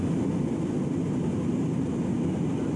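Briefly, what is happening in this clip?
Steady cabin noise of an Airbus A320-family jet airliner in flight: a constant low rumble of the jet engines and rushing air, heard from inside the passenger cabin.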